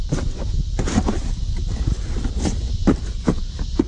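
A cardboard card storage box and binders being shifted and set down: a string of short knocks, taps and scrapes, over a steady low rumble and a high hiss.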